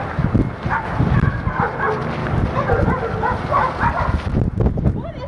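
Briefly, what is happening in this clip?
A group of dogs at play, with repeated barks and yips coming in several bouts.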